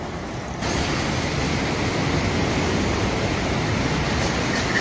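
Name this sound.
traffic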